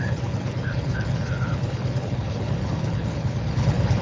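Low, steady rumble of vehicle engines at road speed, with a few faint short whistling chirps about a second in.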